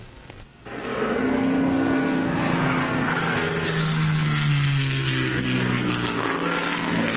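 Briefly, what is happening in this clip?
Steady hiss and low hum from an old film soundtrack.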